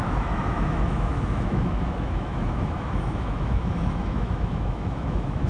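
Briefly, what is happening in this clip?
Steady low rumble of a car driving at road speed on a highway: tyre and engine noise.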